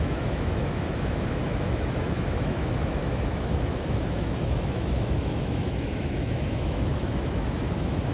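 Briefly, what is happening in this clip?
Steady rush of water pouring over a wide, stepped river weir.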